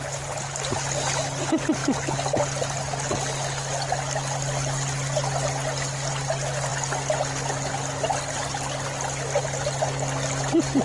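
Shallow, clear creek trickling over stones and gravel, with a few short sharp clicks about two seconds in and again near the end.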